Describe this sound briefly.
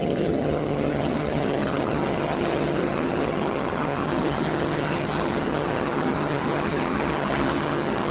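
River rapids rushing and churning around a kayak's hull: a steady, loud rush of whitewater, with wind buffeting the microphone.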